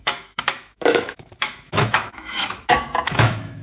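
Dishes and a plastic food container knocked and set down on a stone kitchen counter: a run of short thunks and clacks, about seven in the span.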